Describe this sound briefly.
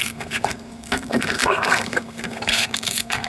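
Scissors cutting through a paperboard juice box carton in a series of short snips.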